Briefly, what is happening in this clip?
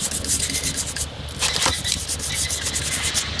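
Rubbing and scraping on wood with scattered light knocks and clicks.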